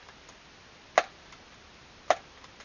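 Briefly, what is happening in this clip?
Daisy PowerLine 901 multi-pump air rifle being pumped.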